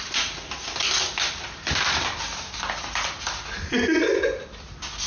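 Crinkling, rustling and small clicks of a delivered package being opened by hand, with a short murmur or laugh from the person opening it about three and a half seconds in.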